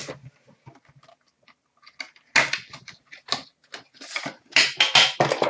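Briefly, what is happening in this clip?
Hands opening a cardboard hockey card box and lifting out the metal tin inside: a string of irregular clicks, taps and scrapes of cardboard and tin.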